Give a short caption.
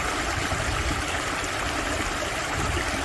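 Shallow rocky stream babbling over stones.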